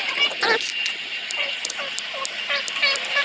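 A woman's faint voice counting her heel-to-toe steps aloud, with scattered light ticks and a thin steady high tone behind it.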